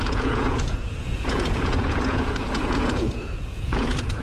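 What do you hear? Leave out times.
Mountain bike ridden down a rough trail: a steady rumble and clatter of tyres and bike over rocks and roots, with wind noise, full of small knocks.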